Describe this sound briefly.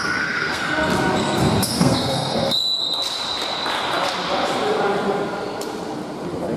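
Basketball game in a large gym: a ball bouncing on the hardwood court and players' voices echoing around the hall.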